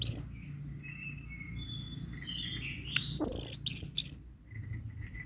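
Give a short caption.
Blue-crowned hanging parrot (serindit) giving shrill, high-pitched calls.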